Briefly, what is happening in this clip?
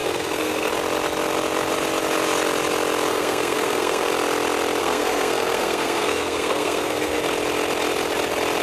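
Racing kart engine running hard at high revs, heard from the onboard camera, its pitch dropping as the kart slows for corners and climbing again on the throttle.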